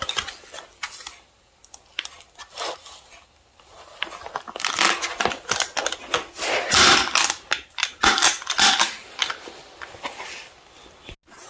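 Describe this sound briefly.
Hard plastic engine cooling shroud of a Honda Dio scooter being handled and flexed: scattered plastic scrapes, creaks and clicks.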